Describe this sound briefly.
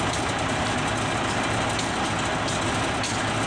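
Heavy diesel engine idling steadily, with a constant low hum, and a few short knocks along the way.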